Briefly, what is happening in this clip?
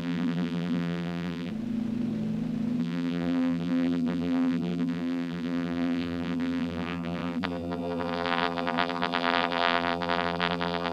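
Steady drone of a twin piston-engined ski plane.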